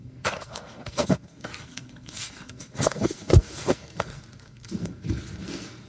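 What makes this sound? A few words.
toy figures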